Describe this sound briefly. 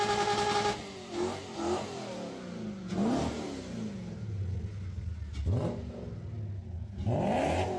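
BMW E30 323i's 2.3-litre straight-six revved again and again through an aftermarket twin-tip exhaust.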